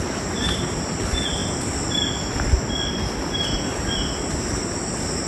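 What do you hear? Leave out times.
A steady high-pitched insect drone in rainforest.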